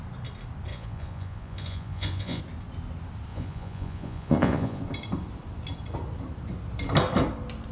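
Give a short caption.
Steel bolts, nuts and brackets clicking and clinking irregularly as bolts are pushed through a snow plow frame's mounting brackets and nuts are threaded on by hand.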